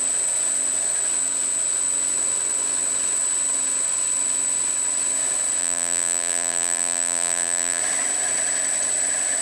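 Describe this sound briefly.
Schaublin 102 lathe running while its tool turns down a brass clock fusee, a steady machine sound with a high-pitched whine.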